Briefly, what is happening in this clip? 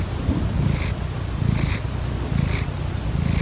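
Ginger-and-white domestic cat purring right at the microphone.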